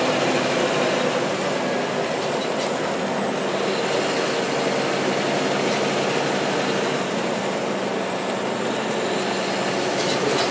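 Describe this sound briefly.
Caterpillar C13 diesel engine of a NABI 416.15 transit bus running steadily while the bus is under way.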